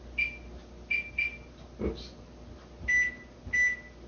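Electric wall oven's keypad beeping as its buttons are pressed to set the timer: five short beeps, the last two a little lower and longer than the first three, with a soft knock about two seconds in.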